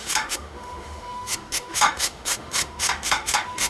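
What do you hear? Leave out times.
Knife blade scraping the charred skin off a fire-roasted yellow yam in quick, repeated strokes.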